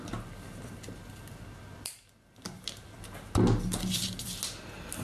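Scissors cutting through faux-suede (Alcantara) cord: one loud snip about three and a half seconds in, with a sharp click shortly before it and light handling clicks after.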